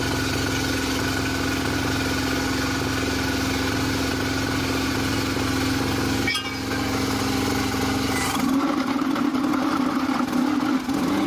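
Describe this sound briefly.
Single-cylinder diesel engine running steadily, driving the hydraulic pump of a concrete block moulding machine.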